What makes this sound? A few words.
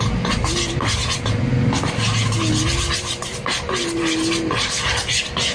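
whisk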